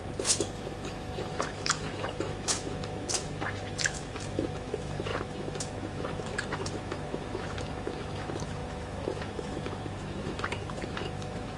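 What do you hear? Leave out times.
Close-miked chewing and mouth sounds of a man eating jollof rice and fried fish by hand, with scattered crunches and wet smacks.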